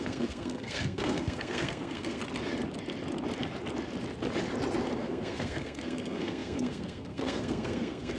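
Mountain bike rolling fast down a dirt trail: steady tyre noise on the dirt, with a few sharp knocks and rattles from the bike over bumps, the clearest about a second in and near the end.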